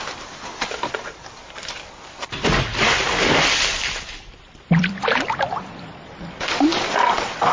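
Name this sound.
animal call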